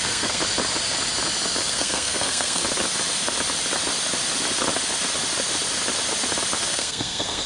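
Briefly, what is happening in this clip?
Rain pattering with scattered ticks and crackles.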